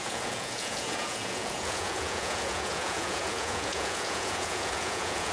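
Steady rain falling, a little louder from about one and a half seconds in.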